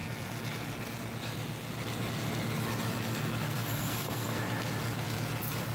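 Submerged arc welding tractor running along its track while it welds a seam in steel plate: a steady low electrical hum with an even hiss over it, and a faint tick a little after four seconds in.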